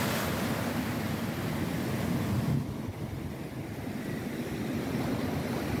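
Ocean surf breaking and splashing around old pier pilings, then washing back as foam. The splash is strongest at the start and eases about two and a half seconds in.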